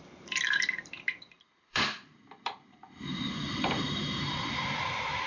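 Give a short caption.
Milk and whipping cream poured into a saucepan.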